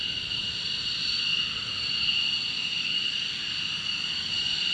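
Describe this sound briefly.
F-15C Eagle twin-engine fighter jets taxiing at low power: a steady high-pitched turbine whine over a rushing jet noise.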